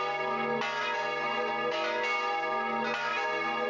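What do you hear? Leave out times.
Full peal of three swinging church bells tuned to D-sharp, G-sharp and B, heard close up inside the belfry.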